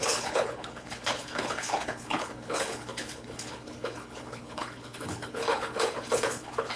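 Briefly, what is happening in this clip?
Dogs eating breakfast from their food bowls: a run of irregular clicks and clinks of eating and bowl contact.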